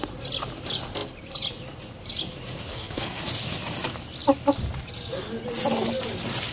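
Chickens clucking softly, with short high chirps scattered throughout and a few low clucks a little past the middle.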